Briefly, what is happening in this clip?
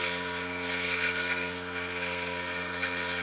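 Scroll saw running, its blade cutting through wood along a paper pattern: a steady motor hum under a continuous cutting hiss.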